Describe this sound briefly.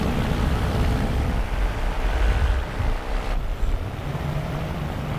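Vittorazi Moster 185 two-stroke paramotor engine and propeller running steadily in flight, with air rushing past.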